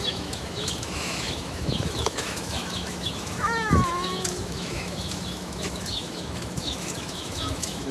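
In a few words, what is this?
stroller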